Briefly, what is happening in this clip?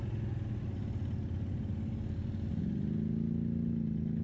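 Off-road vehicle engine running under load, its pitch rising and falling again and again as the throttle is worked.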